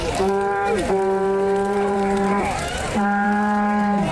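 Two long held notes at one steady pitch, the first about two seconds and the second about one second, with faint crackling from a large bonfire beneath.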